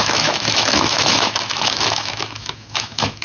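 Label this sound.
plastic packaging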